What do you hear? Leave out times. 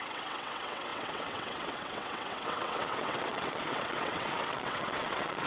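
Racing go-kart engine running hard on the track.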